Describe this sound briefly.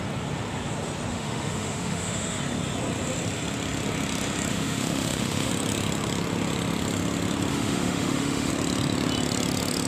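Steady hum of distant motor traffic.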